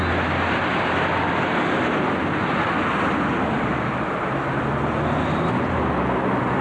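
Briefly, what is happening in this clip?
Steady rushing noise of trams and street traffic.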